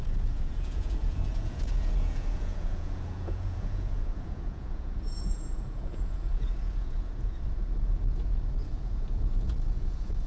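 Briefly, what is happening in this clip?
Car cabin noise while driving.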